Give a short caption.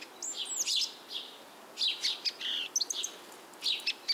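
Small birds chirping and twittering in a busy chorus.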